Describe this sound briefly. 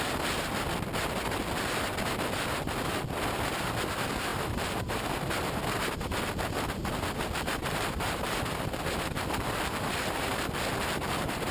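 Wind rushing over the microphone of a camera mounted on a moving motorcycle: a steady, loud noise that covers any engine sound.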